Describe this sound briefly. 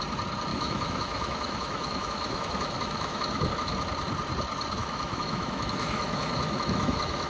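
Scania R400 hooklift truck's diesel engine running steadily with a steady whine over it, driving the hydraulics as the hook arm is lowered.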